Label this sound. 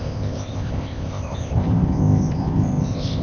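gosling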